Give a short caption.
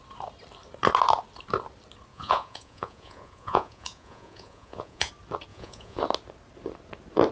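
Close-miked eating: a person biting and chewing crunchy food, with irregular sharp crunches.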